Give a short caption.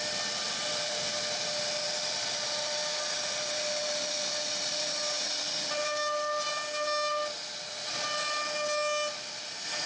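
CNC router carving a wooden panel.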